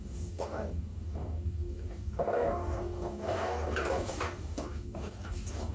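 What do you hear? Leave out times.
Plastic-foam wrapping rustling and crinkling as an AV receiver is unwrapped and handled, with scattered knocks and taps.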